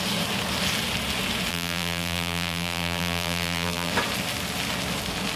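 Two NY strip steaks searing in a hot cast-iron skillet with avocado oil: a steady, even sizzle of meat frying in oil.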